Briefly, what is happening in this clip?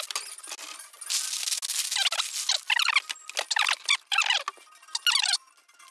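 Clear plastic LEGO parts bags crinkling and rustling as hands spread and shuffle them on a table.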